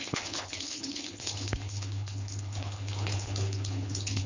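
Mustard and cumin seeds with urad and chana dal sizzling in hot oil in a steel kadai for a tempering, with many small crackling pops. A steady low hum runs underneath.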